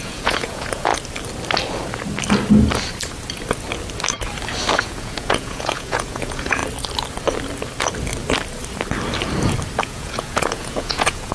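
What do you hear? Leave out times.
A person eating close to the microphone.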